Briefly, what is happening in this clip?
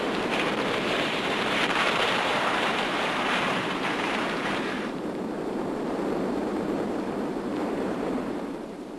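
A steady rushing noise, like surf or a strong wind, standing for the sound of the advancing lava flow and eruption of Mount Vesuvius.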